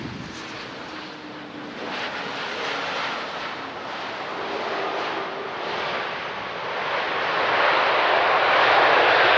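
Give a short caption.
Boeing 737 MAX's CFM LEAP-1B jet engines roaring on the landing rollout.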